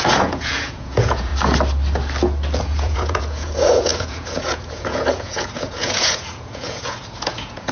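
Stiff paper and card rustling and crinkling in short, irregular bursts as a small paper shopping bag is opened, a cardboard gift box is drawn out and its ribbon untied. A low hum runs underneath from about a second in until a little past halfway.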